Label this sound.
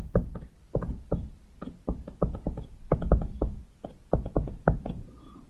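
stylus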